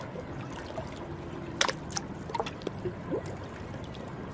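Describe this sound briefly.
Stones being skipped and sinking in water: a string of short sharp plops and splashes at uneven intervals over a steady trickle of moving water.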